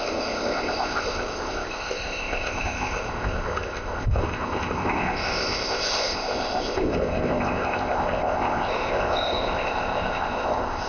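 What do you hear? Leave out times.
Underwater sound from a scuba dive heard through a GoPro housing.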